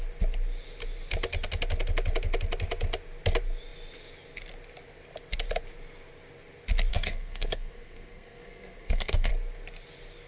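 Typing on a computer keyboard in short bursts of keystrokes, with a fast run of repeated key presses about one and a half seconds in and smaller groups of clicks later on.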